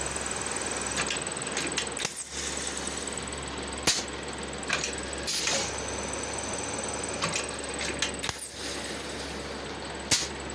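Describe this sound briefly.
Plastic moulding machine running.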